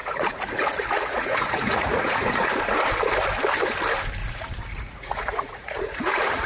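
Hands splashing and sloshing in shallow, muddy water while digging in the mud bottom for shellfish, irregular splashes with a short lull about four and a half seconds in.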